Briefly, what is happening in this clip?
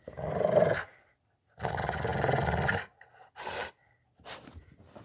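Large bully-breed dog growling while tugging on a rope toy.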